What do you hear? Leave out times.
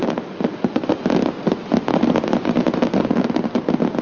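Fireworks display: a dense, continuous run of crackling and banging shells.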